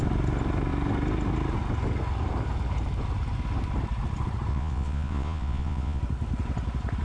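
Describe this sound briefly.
Single-cylinder adventure motorcycle running steadily under way, with a dense low rumble.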